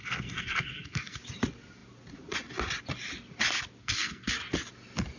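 Scratch-off lottery ticket being scratched: a series of short, irregular scrapes and clicks on the card's coating, some louder strokes in the middle.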